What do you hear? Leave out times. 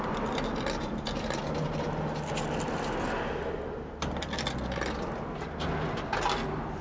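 Coins clinking as they are fed one after another into a vending machine's coin slot, a string of short metallic clicks.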